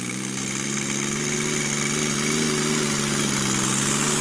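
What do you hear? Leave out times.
Sonalika DI 50 RX Sikander tractor's diesel engine running steadily under load while driving a rotavator through the soil.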